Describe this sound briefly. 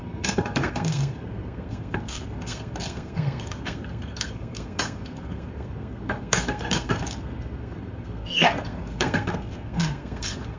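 Wrench and metal hand tools clicking and clinking irregularly against the cylinder head of a small gasoline generator engine as its head bolts are worked loose, with a few louder metallic knocks.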